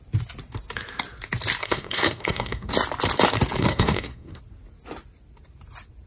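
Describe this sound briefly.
A foil trading-card pack wrapper being torn open and crinkled in the hands.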